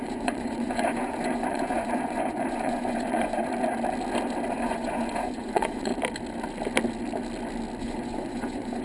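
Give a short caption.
Steady rolling and rattling noise from riding along a paved path, with frequent light clicks and knocks throughout.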